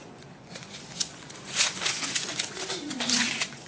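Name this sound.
foil wrapper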